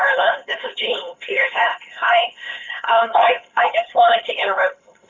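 A person speaking continuously over a telephone line, with thin, phone-quality sound.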